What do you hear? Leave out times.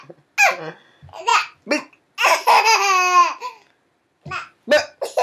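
A baby laughing in repeated short bursts.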